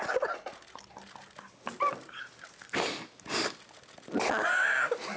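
Short, breathy bursts of laughter, the longest near the end.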